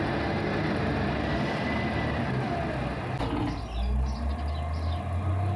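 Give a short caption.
Garbage truck driving past, its engine and tyre noise fading as it moves away.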